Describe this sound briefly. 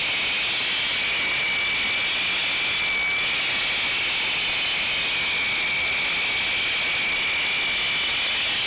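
Concrete saw cutting through a concrete slab.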